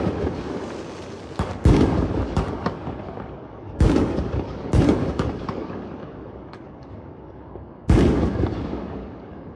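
1.5-inch preloaded single-shot mortar shells firing: a loud bang every second or two, each trailing off into a long rumbling echo, the last about eight seconds in.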